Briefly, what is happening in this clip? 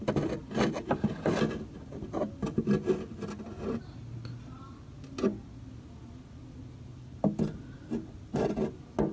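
Handling noise: irregular rubbing and light knocks as a camera is moved around against the sheet metal of a car's cowl.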